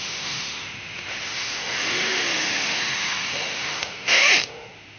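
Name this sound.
drill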